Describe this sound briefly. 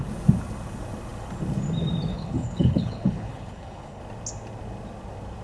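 Outdoor background noise with a few short, high bird chirps and a scatter of low thuds.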